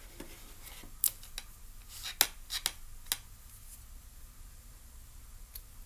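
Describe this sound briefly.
Small sharp clicks and taps from a steel knife blank and a wooden strip being handled while glue is spread on the blank's tang. The clicks are scattered.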